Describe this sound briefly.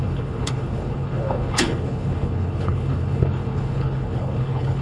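A few sharp metallic clicks and clinks as a brake caliper is handled and seated over a cross-drilled, slotted disc rotor.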